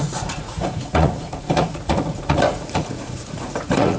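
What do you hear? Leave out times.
Sheet-metal heater cover being fitted to the back of a Hoover tumble dryer and screwed on with a hand screwdriver: a run of light clicks, knocks and scrapes of metal and screw.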